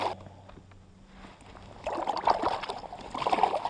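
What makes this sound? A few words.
water splashing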